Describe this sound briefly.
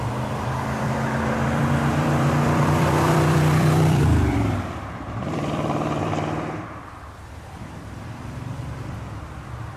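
1971 Corvette Stingray's V8 engine driving by.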